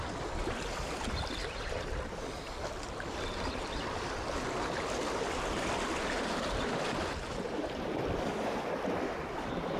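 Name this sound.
waves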